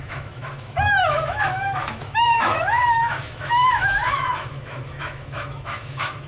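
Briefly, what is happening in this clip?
Labrador retriever whining and yipping in short, high, bending cries during rough play.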